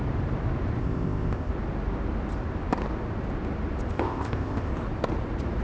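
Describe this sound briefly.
A tennis rally on a hard court.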